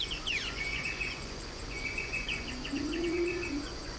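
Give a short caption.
Tropical forest ambience.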